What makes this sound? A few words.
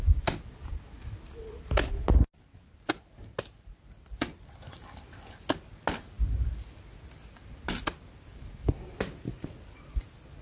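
mud plaster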